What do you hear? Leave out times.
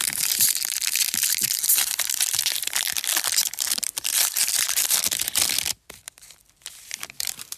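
Silver wrapper of a 2021 Topps Series 1 jumbo baseball card pack being torn open and crinkled as the cards are pulled out.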